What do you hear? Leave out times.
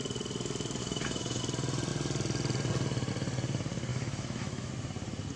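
Motor vehicle engine running.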